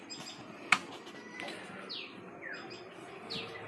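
A bird calling in short, high chirps that fall in pitch, repeated every second or so, with a single sharp click about a second in.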